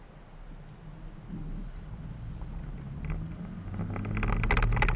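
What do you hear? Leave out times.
Car driven hard, heard from inside the cabin.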